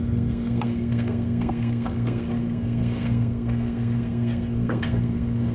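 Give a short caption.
Steady low electrical hum of a room, with a few scattered sharp clicks and taps.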